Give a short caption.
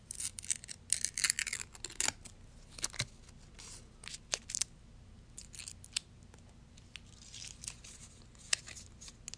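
Thick gold foil wrapper being torn and crinkled between fingertips close to a microphone: irregular sharp crackles in bursts with short quiet gaps.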